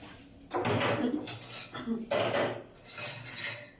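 Dishes and utensils clattering as they are handled, in three bouts starting about a second in.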